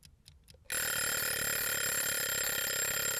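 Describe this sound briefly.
A clock ticking quickly.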